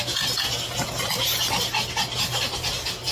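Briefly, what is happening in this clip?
Small pet dogs panting and scuffling as they play.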